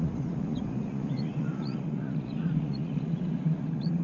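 Wind rumbling on the microphone, with scattered short bird chirps and calls over it.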